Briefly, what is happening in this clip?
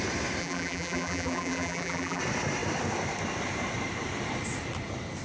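NSW 80 class diesel-electric freight locomotives passing close by, engines running and wheels clattering along the rails in a loud, steady rumble.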